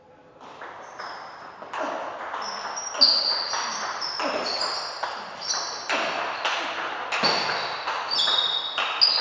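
Table tennis rally: the celluloid ball struck back and forth with rackets and bouncing on the table, a run of sharp clicks starting about half a second in, each under a second apart.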